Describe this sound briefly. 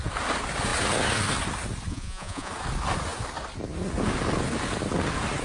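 Skis hissing and scraping over a groomed piste, with wind rushing over the microphone of a camera carried at speed.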